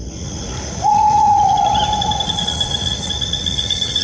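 Night ambience of crickets chirping, starting right away and continuing steadily. About a second in, a single long, slightly falling tone sounds over them and fades out.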